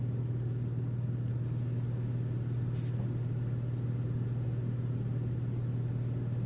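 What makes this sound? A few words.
hum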